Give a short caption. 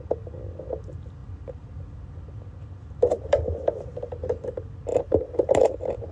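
Handling noise from a phone camera being moved and repositioned.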